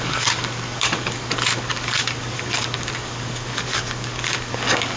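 A standard plastic Rubik's Cube being turned fast by hand, its layers clicking sharply and irregularly, about two clicks a second, over a faint steady hum.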